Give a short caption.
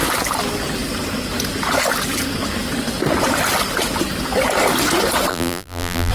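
Shallow water trickling and splashing, with scattered sharp clicks and knocks.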